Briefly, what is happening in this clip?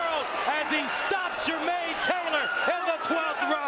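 Boxing-arena crowd shouting excitedly, many voices yelling over one another, with a few sharp smacks of punches landing.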